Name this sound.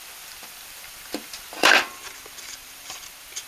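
knock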